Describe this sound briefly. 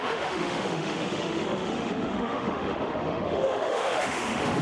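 US Air Force Thunderbirds F-16 jet engine noise as the fighter flies past overhead.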